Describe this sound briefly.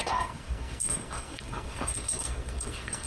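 Two dachshund puppies wrestling and tugging at a toy, making light scuffling sounds with scattered small clicks and rustles.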